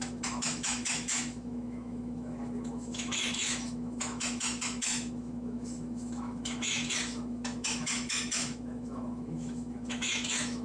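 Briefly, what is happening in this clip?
Pet parrot making the same sound sequence over and over: a short hissing burst.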